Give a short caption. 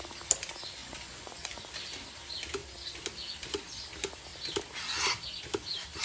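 Milking machine on a cow as its teat cups are put on.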